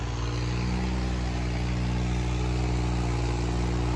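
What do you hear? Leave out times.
New Holland 3630 tractor's diesel engine running hard under heavy load.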